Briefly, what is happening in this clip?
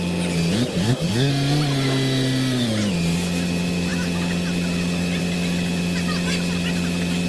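A telehandler's engine running under load as its boom lifts a heavy framed wall.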